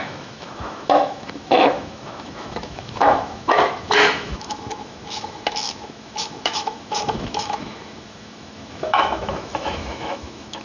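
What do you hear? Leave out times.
Metal parts and tools clinking and knocking in irregular clusters, some with a short metallic ring, as an outboard gearcase is reassembled. The propeller shaft housing is fitted back into the Yamaha F225 lower unit and a dial indicator is mounted to check gear backlash.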